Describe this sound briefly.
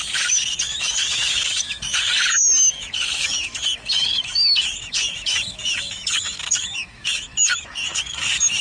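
A brood of thrush nestlings begging at the nest with a dense run of high, squeaky cheeps.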